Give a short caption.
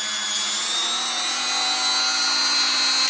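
Small electric rotary tool spinning a felt polishing bob loaded with white polishing compound while a stainless steel watch bracelet link is buffed against it. It runs as a steady high whine whose pitch dips and recovers a few times.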